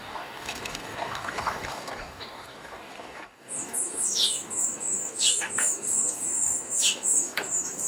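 Nestling birds begging in the nest with rapid, high-pitched chirping that starts suddenly about three and a half seconds in, with several lower, drawn-out calls mixed in.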